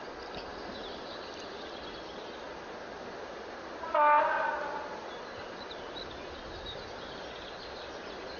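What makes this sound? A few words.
train horn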